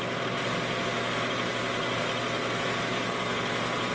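Metal lathe running and taking a 40-thousandths-deep turning cut on a stainless steel Stirling engine hot cap: a steady, unchanging machine noise with a faint constant whine.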